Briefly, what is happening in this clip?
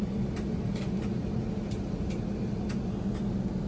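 Steady rumble of an Airbus A380 in flight, heard inside the passenger cabin: engine and airflow noise.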